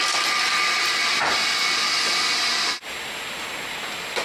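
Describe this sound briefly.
Steady background hiss with a few light keyboard clicks.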